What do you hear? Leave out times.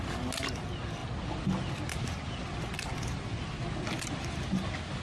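Kitchen scissors snipping through blue crab shell and legs: about nine sharp, crisp snips at irregular intervals.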